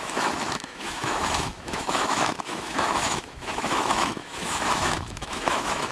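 Snowshoes crunching through deep powder snow in steady walking steps, about one and a half crunches a second.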